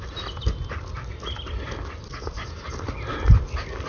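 Rapid panting breaths, with two low thumps, one about two-thirds of a second in and a louder one about three and a half seconds in.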